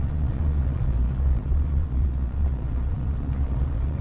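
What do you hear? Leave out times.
Heavy truck on the move, heard from inside its cab: a steady low rumble of engine and road noise.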